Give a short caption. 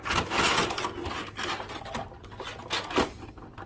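Plastic packaging crinkling and clicking as hands work at a twist tie holding an action figure in its tray.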